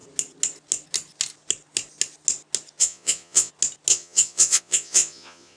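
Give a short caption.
Hobby sprue nippers snipping plastic model-kit parts off their runners.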